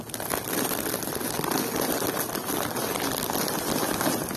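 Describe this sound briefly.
Plastic shrink-wrap on bundled snack packs crinkling as hands grip and shift them in a cardboard box.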